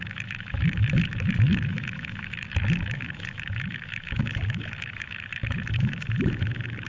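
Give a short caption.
Water surging past a lure-mounted action camera underwater as the lure is pulled through the sea.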